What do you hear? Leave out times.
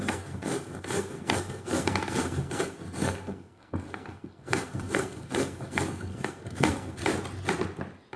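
Raw green gourd being grated on a handheld metal grater.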